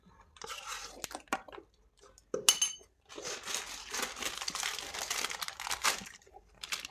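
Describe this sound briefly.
Close-up eating sounds: paper cone wrappers of Amul Tricone ice creams crinkling and tearing as they are peeled, with chewing, crunching of wafer cone and licking.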